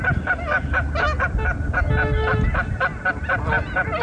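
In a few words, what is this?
goose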